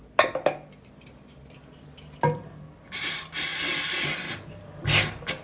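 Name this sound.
aerosol spray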